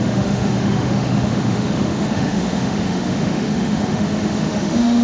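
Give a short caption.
A steady low machine hum, like an engine or motor running, over continuous outdoor background noise.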